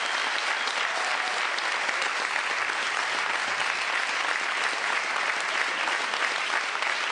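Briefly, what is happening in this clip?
Audience applauding steadily.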